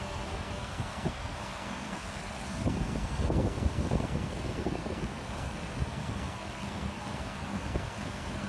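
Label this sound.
train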